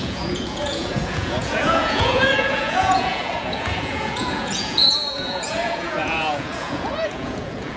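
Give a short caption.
Basketball bouncing on a hardwood gym floor during play, with a few sharper knocks, under steady spectator chatter echoing in a large gymnasium.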